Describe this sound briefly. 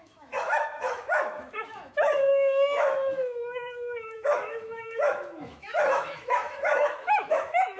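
Siberian husky howling in long, wavering calls that slide up and down in pitch, mixed with short yips and barks.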